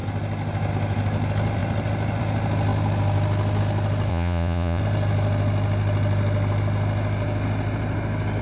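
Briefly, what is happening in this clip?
JCB 3DX backhoe loader's diesel engine running steadily while the machine works.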